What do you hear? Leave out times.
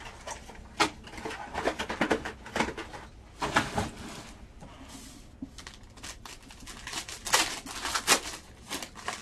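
Trading-card box and foil card packs handled and a foil pack torn open by hand: irregular crinkling, rustling and sharp crackles.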